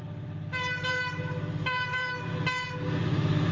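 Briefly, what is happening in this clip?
Diesel locomotive approaching, its engine hum growing steadily louder.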